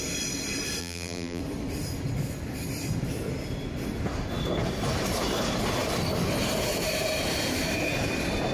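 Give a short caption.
A train passing beneath and running out over the station's points, with steel wheels squealing high-pitched on the curved track and rattling over the switch joints.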